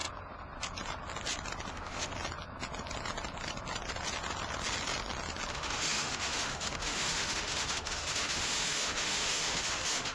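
Loud rushing tyre and road noise with wind buffeting, heard from a microphone under a Nissan Kix just behind a tyre while it drives on a dirt track. Many small rapid ticks and knocks run through it, and it grows louder about one and a half seconds in.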